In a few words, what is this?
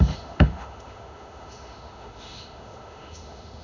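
outdoor ambience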